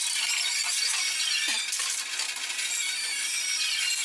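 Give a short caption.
Brass 90-degree elbow fittings clinking and clicking as they are handled and fitted onto the ports of a Viega Manabloc water manifold: scattered light metallic taps, about nine of them.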